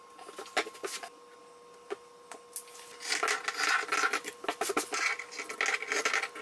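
Scissors cutting through cloth: after a few light clicks and taps, a quick, continuous run of crisp snips and rasps starts about three seconds in as the blades work through the fabric.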